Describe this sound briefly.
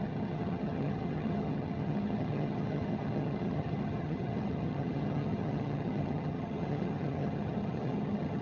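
Steady cabin noise of an Embraer E175 regional jet in flight: the rush of airflow and the hum of its General Electric CF34-8E turbofan engines, with a few steady whining tones running through it.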